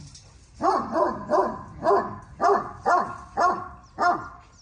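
American bully dog barking: eight sharp barks in quick succession, starting about a second in and stopping near the end.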